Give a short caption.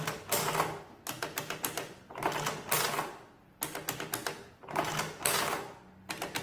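Sundstrand mechanical adding machine being cycled by its hand crank.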